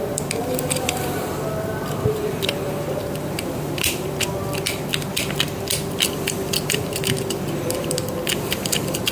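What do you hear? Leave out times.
Irregular light clicks and snips from small hand tools working on a diecast toy car, some in quick clusters, over a faint steady hum.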